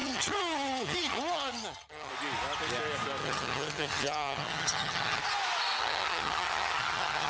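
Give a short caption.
Televised basketball game sound: arena crowd noise with a ball bouncing on the hardwood and sneakers squeaking as players move.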